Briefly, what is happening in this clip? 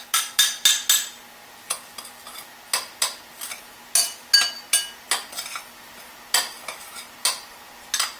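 Metal spoon clinking against a glass mixing bowl while stirring dry sugar, flour and cornstarch.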